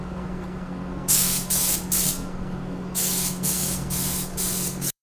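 Gravity-feed air spray gun hissing in short passes as paint is sprayed onto a plastic car bumper: three quick bursts, a pause, then five more, over a steady low hum. All sound cuts off suddenly near the end.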